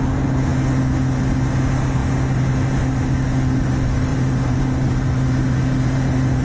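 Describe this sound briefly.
Electric 2212 1400KV brushless motor spinning an 8x6 APC propeller, heard from on board the S800 in flight as a steady motor hum over wind rush.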